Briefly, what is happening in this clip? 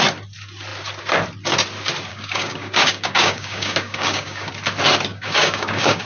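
Green plastic wrapping film crinkling and rustling under the hands as a tall package is handled and wrapped, with many short, sharp rasps and crackles coming in quick irregular runs.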